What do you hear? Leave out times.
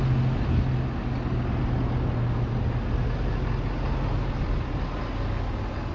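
Ford F-450 Super Duty pickup's diesel engine running steadily at low speed as the truck reverses a heavy fifth-wheel trailer.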